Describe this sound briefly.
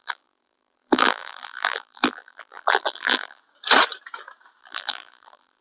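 Coffee tree branches being pruned by hand.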